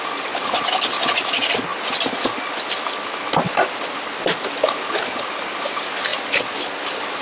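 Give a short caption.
Kitchen knife cutting the legs off a raw broiler chicken on a wooden cutting board: soft scraping and handling of the raw meat, with several sharp clicks and knocks scattered through.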